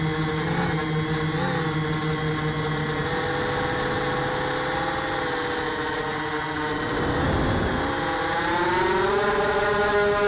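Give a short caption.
Small drone's electric motors and propellers whining steadily.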